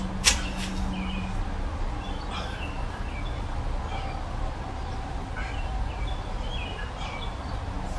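Outdoor background sound: small birds chirping now and then over a low, steady hum, with one sharp click about half a second in.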